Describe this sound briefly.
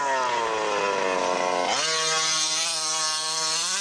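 HPI Baja 5T's small two-stroke petrol engine on its first tank of fuel, revving up and down again and again as the RC truck is driven, idling between throttle bursts.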